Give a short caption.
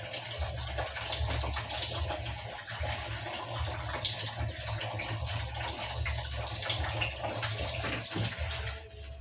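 Kitchen tap running and splashing into a basin as dishes are washed by hand.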